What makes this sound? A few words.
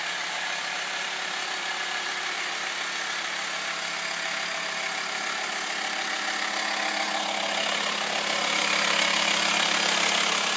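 van engine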